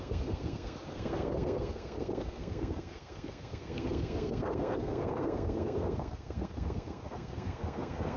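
Wind buffeting a phone's microphone in gusts, a rumbling noise that swells and drops every couple of seconds.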